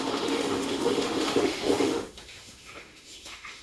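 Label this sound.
water tap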